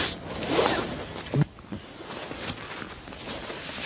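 A man drinking from a small barrel held to his mouth in gloved hands: soft swallowing and rustling of his ski gloves and jacket, with a short click about one and a half seconds in.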